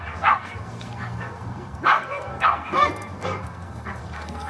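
About six short, yelping animal calls that rise and fall in pitch, in two clusters, over a steady low hum.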